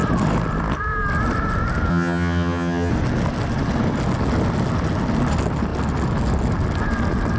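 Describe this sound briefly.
Six-wheel electric skateboard riding over pavement: a loud, continuous rumble of its wheels on the surface, with a few short knocks.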